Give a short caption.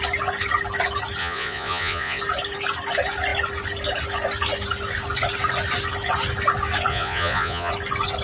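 Small decorative rock water fountain trickling and dripping steadily over a constant low hum.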